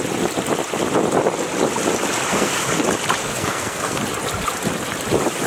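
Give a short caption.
Water rushing and splashing along a sailing canoe's hull as it moves through choppy sea, mixed with wind buffeting the microphone.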